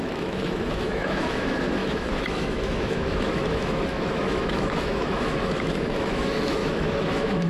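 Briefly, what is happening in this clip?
Steady riding noise from a bike in motion, a continuous hum carrying a steady tone.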